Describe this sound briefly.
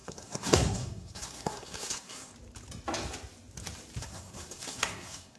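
A cardboard shipping box being opened by hand: packing tape slit and torn, flaps pulled back and the cardboard rustled, with scattered knocks and scrapes.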